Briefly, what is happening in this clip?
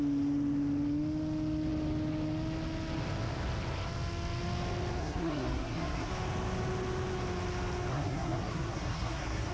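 RC model airplane's engine and propeller running at a steady high pitch, heard from on board the plane over a dense low rush.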